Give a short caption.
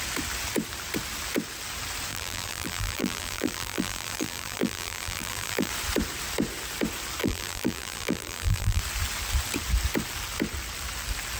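Steady hiss of light rain in woodland.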